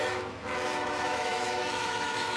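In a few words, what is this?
freight train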